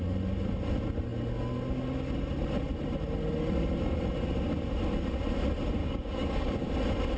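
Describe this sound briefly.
Performance car engine accelerating hard on a track.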